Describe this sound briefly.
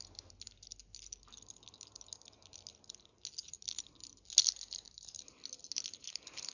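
Fingers rubbing and scratching through hair and over the scalp during a head massage.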